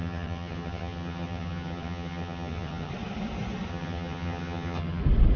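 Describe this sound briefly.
Car's engine and road rumble heard from inside the cabin while driving in city traffic, steady and low.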